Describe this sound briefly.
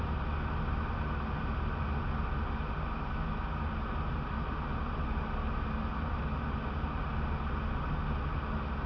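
Single-engine light aircraft's piston engine and propeller running steadily in flight, heard inside the cockpit as a constant loud drone with a rushing hiss.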